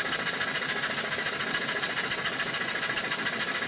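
Homemade steam engine running steadily with a fast, even mechanical beat as it drives a generator.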